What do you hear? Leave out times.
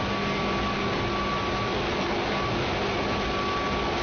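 Cabin noise inside a JR 119 series electric train running at steady speed, plausibly through a long tunnel: a dense, even rumble with a constant low hum and a fainter steady high whine.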